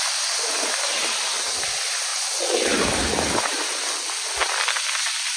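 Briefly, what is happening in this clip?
Heavy downpour of rain, a steady hiss.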